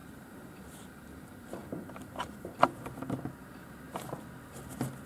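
Scattered small clicks and light taps from the metal joints and magnifier arm of a helping-hand tool being handled and positioned, the sharpest click a little under three seconds in.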